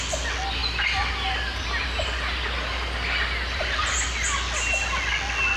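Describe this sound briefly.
A dense chorus of birds calling: many short chirps and whistles overlapping, with a few high trills now and then.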